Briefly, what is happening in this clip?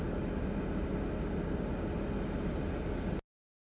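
Vehicle engine idling, a steady low hum heard from inside the cab.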